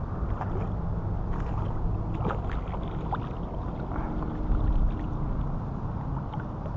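Hooked rainbow trout splashing at the water's surface as it is drawn in and netted: scattered small splashes and drips over a steady low rumble, with a louder low thump about five seconds in.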